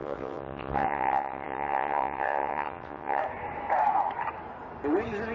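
Indistinct voices talking over a steady low background rumble.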